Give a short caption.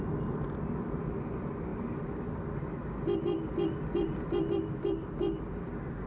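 Steady road and engine noise heard inside a moving car's cabin.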